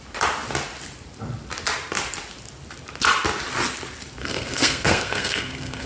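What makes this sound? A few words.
slime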